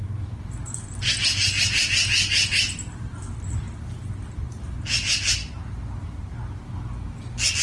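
A magpie chattering: three bursts of harsh, rapid calls of about eight notes a second, the first and last longest and a short one in between.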